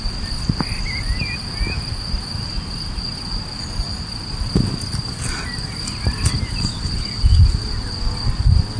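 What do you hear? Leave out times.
An insect trilling steadily in one high unbroken tone, faint.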